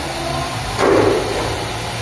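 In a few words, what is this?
rolling pin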